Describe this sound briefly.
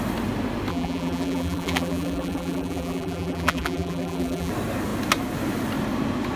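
SP2518 UV flatbed printer running a print job: a steady mechanical hum from the moving print carriage and its fans.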